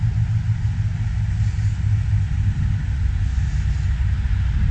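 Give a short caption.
Toyota Tundra's 5.7-litre V8 idling steadily, a low even rumble.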